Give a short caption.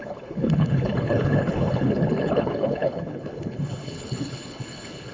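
Scuba diver breathing through a regulator underwater: a short hiss on each inhale.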